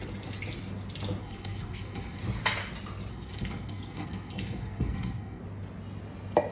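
Kitchen food-prep sounds: scattered light clicks and clinks over a soft, steady watery hiss and a low hum, with two sharper knocks, one about two and a half seconds in and one near the end.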